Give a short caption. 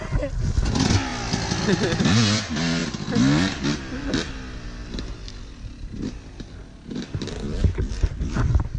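Yamaha YZ250 two-stroke dirt bike engine revving up and down in repeated short blips at low speed, with knocks and clatter from the bike working over rough ground.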